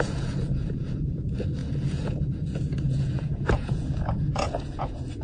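Thread being pulled through the sewing holes of a hand-bound paper sketchbook: soft rustling and scraping of paper, with one sharp tick a little past halfway.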